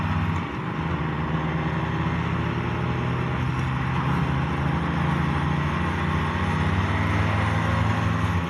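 Motorcycle engine running at a steady speed while riding, with a steady rush of road noise and a brief dip about half a second in.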